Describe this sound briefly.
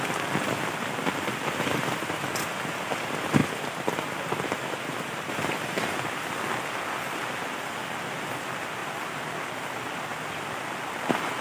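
Steady rain falling on trees and the ground.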